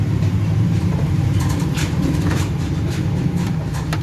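Steady low background rumble, with a few faint clicks as pliers work at the melted fuse holder on the stabilizer's metal case.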